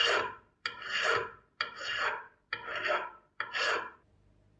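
Flat hand file rasping across a brass blowtorch cap clamped in a vise: five strokes about a second apart, each opening with a light click as the file bites.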